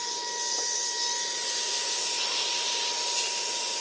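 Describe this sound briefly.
Handheld electric vacuum running steadily with a motor whine over a hiss of moving air while it sucks dust off a laptop's heatsink and motherboard.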